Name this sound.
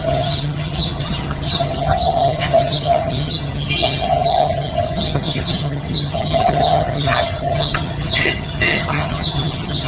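bird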